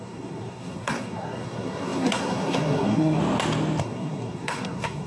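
A long knife forged from a motorbike sprocket chopping through a banana stem: a series of sharp cutting strikes, about seven, spread over several seconds.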